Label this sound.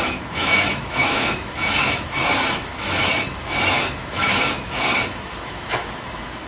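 sandpaper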